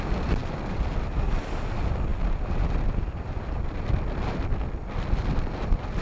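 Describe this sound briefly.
Hurricane storm wind buffeting the microphone in a heavy rumble, over heavy surf breaking and washing across rocks.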